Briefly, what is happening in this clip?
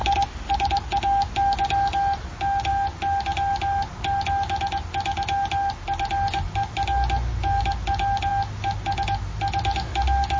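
Morse code (CW) from an Icom IC-725 HF transceiver: a single steady beep keyed on and off in dots and dashes, with faint clicks at each element.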